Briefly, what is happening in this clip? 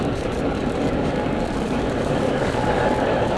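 Steady road noise inside a moving car: tyre and engine rumble while driving at road speed.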